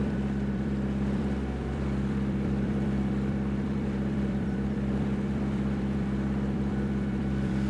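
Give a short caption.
Boat's outboard motor running steadily at cruising speed, a constant low engine hum.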